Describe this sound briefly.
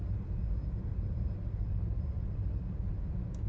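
Steady low rumble of a ship's machinery.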